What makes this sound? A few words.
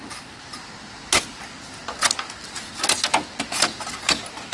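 tapping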